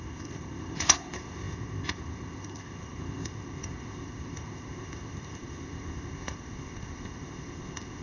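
Steel lock pick clicking against the chisel-tipped pin tumblers of a Medeco Original cylinder lock during picking: scattered small clicks, two sharper ones about half a second in, the first with a brief ring. A steady low hum runs underneath.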